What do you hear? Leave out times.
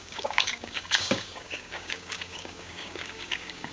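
Metal spoon and fork clinking and scraping against a glass bowl of meatballs, rice and broth, in irregular clicks, with close-miked chewing between them.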